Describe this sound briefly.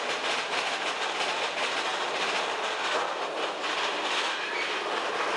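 Big Thunder Mountain Railroad mine-train roller coaster heard from on board: the cars run along the track with a steady rushing noise and fast, continuous clattering of the wheels.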